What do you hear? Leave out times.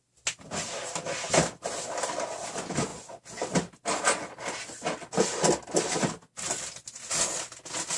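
Rummaging by hand through parts and packaging in search of an adapter: rustling with small clatters in stretches broken by short pauses.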